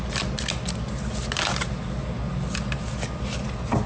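A deck of tarot cards being shuffled by hand: a run of quick flicks and riffles in the first two seconds, with one longer rustle about one and a half seconds in, then sparser clicks, and a single knock right at the end.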